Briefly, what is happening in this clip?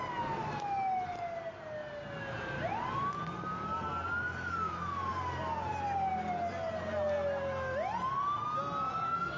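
Police vehicle siren sounding a slow wail: each cycle jumps up quickly, climbs a little more.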